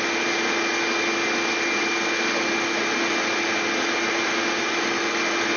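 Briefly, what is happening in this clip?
Wagner Control Pro 250M airless paint sprayer's pump motor running steadily with a constant hum while priming, pushing the water out of the system through the spray gun as paint is drawn in.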